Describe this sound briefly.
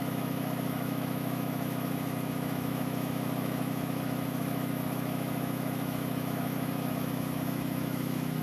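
Cast-iron Briggs & Stratton single-cylinder flathead engine running steady and even at its governed top speed of about 3,700 rpm on aviation fuel, with the ignition timing retarded to 25° before top dead center.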